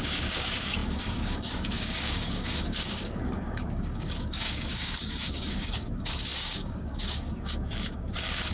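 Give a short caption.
Plastic wrapping and packets rustling and crinkling in repeated short bursts as a wrapped plastic fork and a sauce packet are handled and opened, over a steady low hum.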